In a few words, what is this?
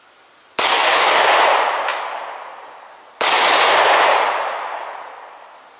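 gunshot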